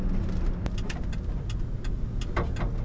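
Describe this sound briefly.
Kei truck's small engine and road noise heard from inside the cab while driving, a steady drone whose engine note changes pitch a few times with speed.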